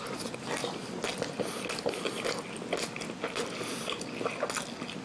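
A person chewing a mouthful of tuna sushi close to the microphone: faint, irregular wet mouth clicks and smacks.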